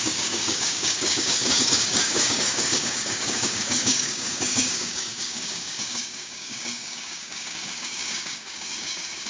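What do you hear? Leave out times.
Heavy freight train of open-top gondola wagons rolling past at speed, its wheels clacking rhythmically over the rail joints.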